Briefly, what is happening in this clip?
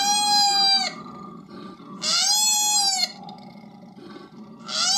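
Koala crying in distress after being kicked out of its tree.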